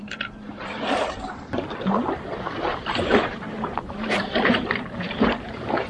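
Irregular metallic clanks and knocks from a boat trailer being handled to launch a small boat, over water lapping at the ramp.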